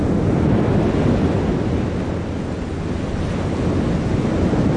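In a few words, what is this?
ocean waves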